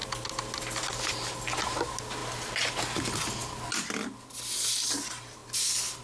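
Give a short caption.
Typing on a computer keyboard.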